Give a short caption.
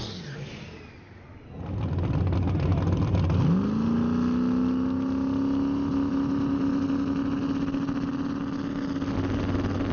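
Drag car engines at high revs.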